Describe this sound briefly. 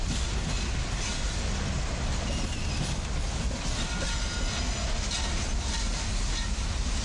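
Freight train of boxcars rolling past: a steady low rumble with the clickety-clack of wheels over rail joints.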